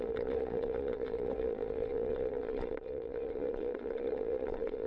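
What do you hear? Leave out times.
Steady muffled rush of wind and road noise on a bicycle-mounted camera's microphone while riding along a paved path.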